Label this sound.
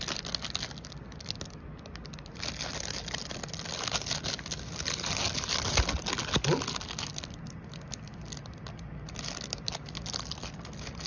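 plastic wrap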